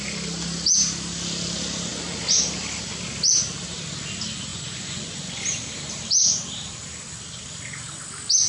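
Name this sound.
bird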